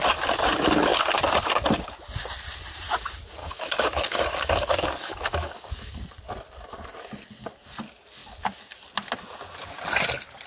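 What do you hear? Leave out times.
Plastic water bottles and jerrycans being handled and filled at a rocky spring: many small knocks, clicks and scrapes with pouring water.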